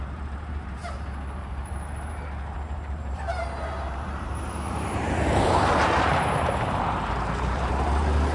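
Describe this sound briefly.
Road traffic: cars pass one after another, each a swish of tyre noise that rises and fades. Under them runs the steady low rumble of a semi-truck's diesel engine as it crawls along pulling two trailers.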